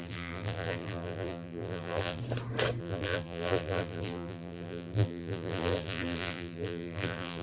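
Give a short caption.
A plastic mailer bag being cut with scissors and pulled open by hand: irregular crinkling and tearing with small sharp clicks, over a steady low hum.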